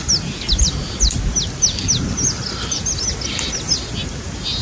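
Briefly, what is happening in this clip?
Birds chirping faintly.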